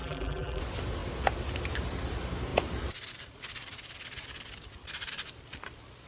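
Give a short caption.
Sanding sponge rubbing back and forth over a carved wooden walking-stick handle, a scratchy hiss in strokes with short breaks.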